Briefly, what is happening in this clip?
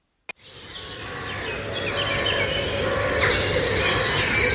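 Dawn chorus: many songbirds singing over one another.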